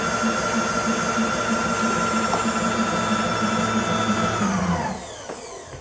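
Milling machine table traversing on its power feed, a small motor running with a steady high whine, then cut off about four and a half seconds in and winding down in falling pitch.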